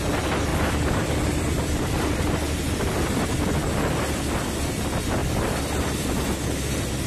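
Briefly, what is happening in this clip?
ATV engine running steadily while riding along a road, with wind rushing and buffeting over the microphone. The engine is a constant low hum under the rush of wind and road noise.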